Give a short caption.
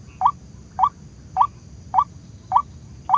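White-breasted waterhen's call.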